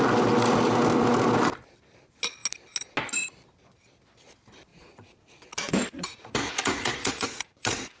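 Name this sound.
drill press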